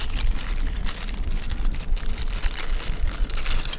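Steady low rumble of wind buffeting the microphone, with scattered light clicks and rustling as small plastic spacers are handled out of a plastic parts bag.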